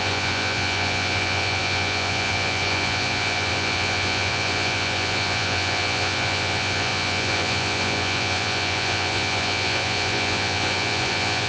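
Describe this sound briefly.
Taiwanese-built metal lathe running with its spindle turning at a steady speed: a steady hum with a high whine from the headstock drive.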